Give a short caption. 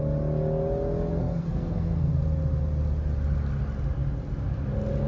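2017 Ford Mustang's engine heard from inside the cabin, pulling hard at high revs on a race track. Its pitch climbs and breaks off several times as it shifts up through the gears and lifts and downshifts for corners.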